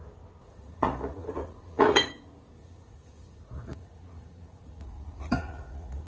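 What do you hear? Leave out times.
Glass jars being handled and set down on a desk: four knocks and glassy clinks.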